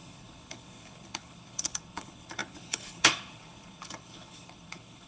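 Scattered light clicks and taps of hands handling a small plastic toy case, its circuit board and wiring, with one louder click about three seconds in.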